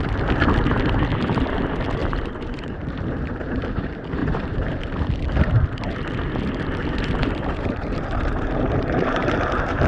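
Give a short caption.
Ride noise from an Orbea Rallon mountain bike descending a wet trail: wind buffeting the GoPro's microphone, tyres rolling over wet ground and the bike rattling, with occasional knocks over bumps.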